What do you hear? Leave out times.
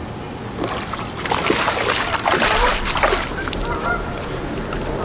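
A small hooked bass splashing at the surface as it is reeled to the boat and swung out of the water.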